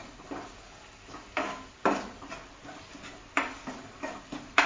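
Steel spoon stirring a thick masala paste in a non-stick pan, knocking and scraping against the pan several times at irregular intervals.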